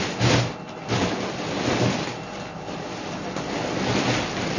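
Plastic packaging around skeins of yarn rustling and crinkling as it is handled, with a few louder crinkles near the start.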